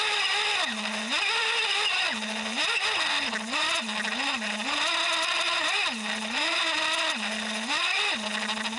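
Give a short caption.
A Traxxas Jato RC truck's two-stroke nitro engine, heard close from a camera mounted on the truck.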